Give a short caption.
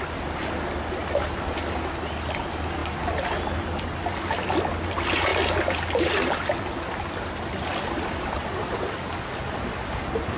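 Steady trickling and rushing of water circulating through a reef aquarium.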